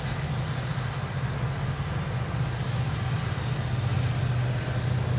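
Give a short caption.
A lashup of six diesel-electric freight locomotives, led by an EMD SD70M-2, rumbling steadily as they roll slowly toward and past the listener.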